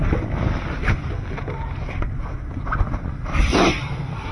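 Handling noise from the tarp-covered pickup bed: soft rustles and a few light knocks, with one louder swish late on, over a low steady rumble.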